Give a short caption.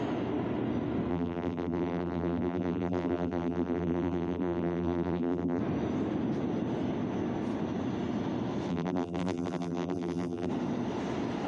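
New York City subway train of R211 cars approaching and running in along the station platform, a steady rumble of steel wheels on rail.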